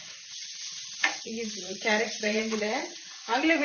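Bread frying in a pan, sizzling steadily, with two sharp clicks of a spatula against the pan in the first second or so.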